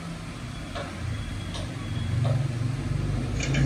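Low background hum that grows louder in the second half, with a few faint clicks.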